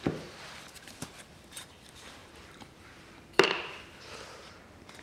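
Hands handling brake-caliper rebuild parts and a grease bottle on a plastic tool tray: a few light knocks and clicks, with one sharper knock about three and a half seconds in.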